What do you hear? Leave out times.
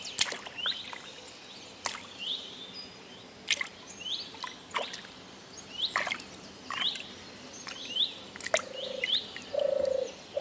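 Wild birds chirping and calling.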